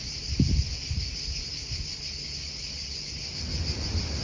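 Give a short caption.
A chorus of insects chirring in a steady high band over a low rumble.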